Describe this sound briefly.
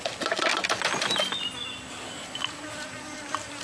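Hands rubbing seasoning into a raw whole duck on a metal tray, heard as several bursts of rapid ticking and rustling, with insects buzzing around.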